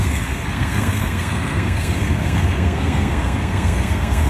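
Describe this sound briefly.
Loaded Florida East Coast Railway rock hopper cars rolling past, a steady, loud rumble of steel wheels on rail.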